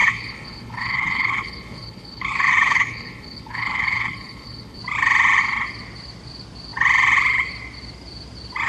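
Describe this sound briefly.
Tree frogs calling in a summer evening chorus.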